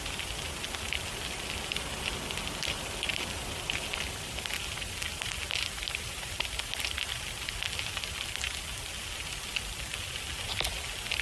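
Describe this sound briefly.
Ambient crackle track: a steady soft hiss with irregular sharp pops and crackles scattered over it.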